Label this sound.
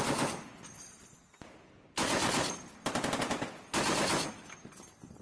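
machine gun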